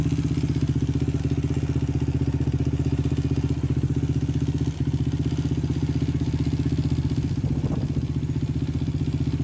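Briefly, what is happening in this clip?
A 2003 Honda TRX250EX quad's single-cylinder four-stroke engine idling steadily and running well.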